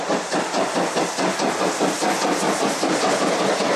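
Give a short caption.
Prussian P8 steam locomotive 38 2267 approaching under steam.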